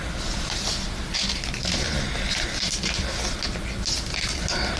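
A sheet of paper being handled and creased while a paper airplane is folded: irregular crinkles and sharp little crackles as the folds are pressed down.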